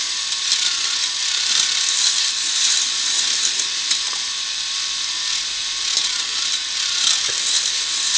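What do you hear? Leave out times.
K'nex fairground ride and roller coaster mechanisms running: a continuous dense clicking and rattling of plastic gears and chain, with now and then a louder click. Under it is a faint steady whine.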